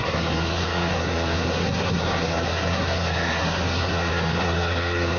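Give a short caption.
Caterpillar D6R XL bulldozer's diesel engine running steadily under load as it pushes earth.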